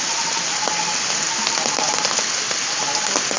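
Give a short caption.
Heavy rain falling steadily, with many sharp individual drop impacts.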